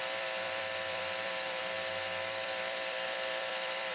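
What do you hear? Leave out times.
Electric pressure washer spraying.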